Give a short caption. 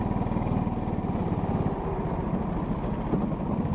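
Go-kart's small engine running steadily under throttle, heard from on board the kart, with its pitch rising and falling a little as it is driven round the track.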